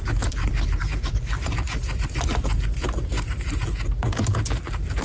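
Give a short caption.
Guinea pig chewing and tearing corn husk and silk: a steady run of small crunching clicks.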